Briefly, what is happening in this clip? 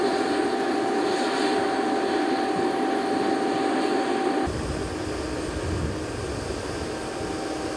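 Steady whine and rushing noise of jet aircraft engines on an airfield apron.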